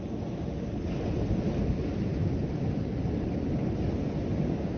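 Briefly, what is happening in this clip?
Ocean surf washing against a rock shelf, with wind rumbling on the microphone.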